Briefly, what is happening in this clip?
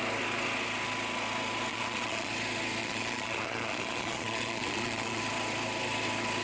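Engine of an old John Deere riding lawn tractor running steadily while driving along, a constant drone with a steady high whine over it.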